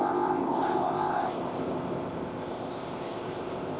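A Shinkansen train moving along the platform, heard as a steady rush of running noise, with voices briefly over it in the first second or so.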